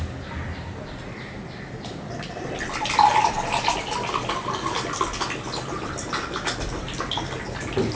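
Water poured from a plastic jug into a drinking glass, the pouring starting about three seconds in and running for a few seconds, followed by a few light knocks.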